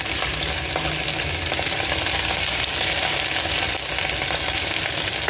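Vegetables sizzling in hot oil in a stainless steel frying pan as shredded carrots and greens are tipped in from a plate, with a few light clicks.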